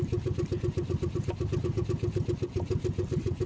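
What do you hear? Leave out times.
Small outrigger fishing boat's engine running steadily with an even, unchanging note.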